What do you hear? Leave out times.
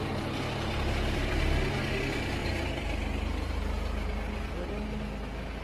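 A motor vehicle engine idling nearby: a steady low rumble that holds even throughout.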